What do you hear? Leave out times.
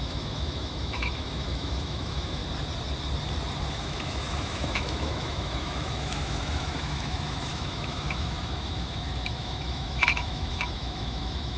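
Steady high trilling of crickets at night, with a few small clicks of a cat eating from a dish.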